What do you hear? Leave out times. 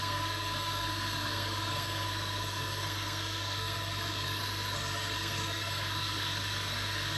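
Roly LaserMATIC mk2 diode laser running a cutting job: a steady mechanical hum and whir with a constant high-pitched whine.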